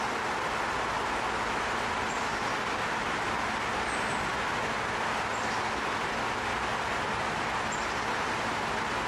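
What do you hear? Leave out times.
Steady hiss of distant road traffic.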